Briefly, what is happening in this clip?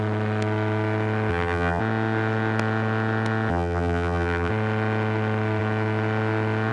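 Steady low hum with a stack of even overtones, picked up on board a HobbyKing TL2000 RC floatplane in flight. A few faint ticks sound over it.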